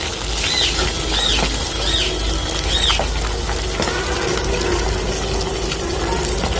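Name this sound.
frying fish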